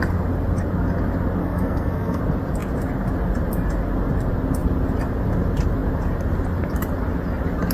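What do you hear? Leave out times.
Steady low outdoor background rumble with scattered faint clicks.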